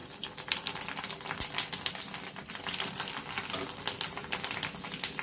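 Pani puri chips deep-frying in hot oil: the oil sizzles with quick, irregular crackles as the puris puff up into balls.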